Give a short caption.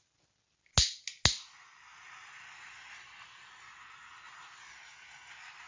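Small handheld butane torch: two sharp igniter clicks.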